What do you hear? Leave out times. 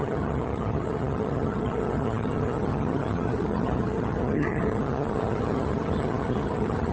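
Honeybees buzzing steadily around an open hive.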